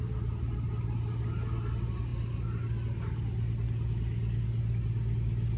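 A steady low motor drone with an even pitch.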